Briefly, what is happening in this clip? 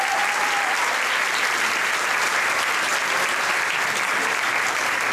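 Audience applauding after a dance.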